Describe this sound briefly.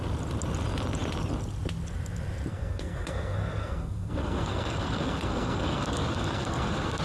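Glowing wood embers crackling with scattered sharp pops.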